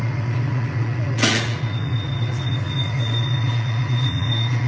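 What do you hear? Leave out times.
Steady low electrical hum.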